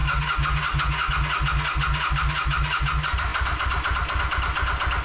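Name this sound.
motorcycle starter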